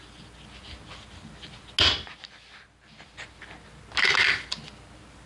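A single sharp plastic knock about one and a half seconds in, then a brief clatter of small plastic Play-Doh tools being rummaged through about three and a half seconds in.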